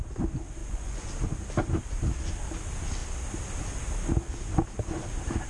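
Rumbling noise on the camera microphone with scattered knocks and bumps, as the camera is moved about.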